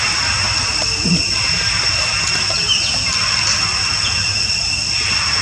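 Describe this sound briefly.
Steady, high-pitched insect chorus droning without a break, with a few faint short chirps over it.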